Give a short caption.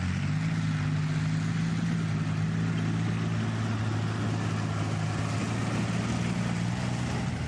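BVP (BMP-family) tracked infantry fighting vehicle driving, its UTD-20 V6 diesel engine running under load.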